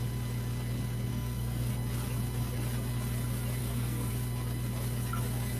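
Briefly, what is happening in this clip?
Steady low electrical hum with quiet room tone and a few faint, thin steady tones above it; nothing else stands out.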